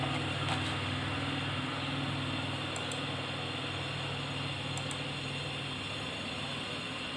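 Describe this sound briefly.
A steady low mechanical hum over a background hiss.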